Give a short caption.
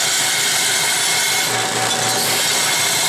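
Dayton 2x48-inch belt sander running steadily on its 1/2 hp capacitor-start motor, a noisy machine resonating a little through its metal base.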